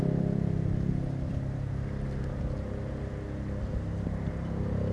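An engine running steadily nearby, a low drone that holds one pitch.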